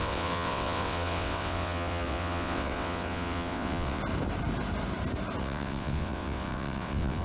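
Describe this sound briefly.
Air-ambulance helicopter lifting off and climbing away.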